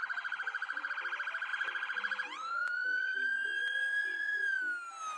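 Police car siren: a fast pulsing tone for about two and a half seconds, then a quick rise into a long held wail that falls away near the end.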